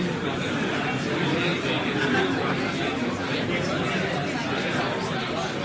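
Pub crowd chatter: many voices talking over one another at once, a steady hubbub with no single speaker standing out.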